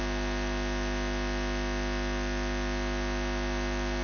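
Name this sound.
electrical hum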